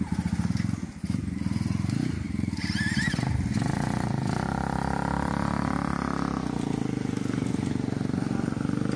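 Dirt bike engine revving hard as the bike churns through deep mud. It runs at a choppy low rev at first, climbs in pitch about three and a half seconds in, then holds a steady high rev.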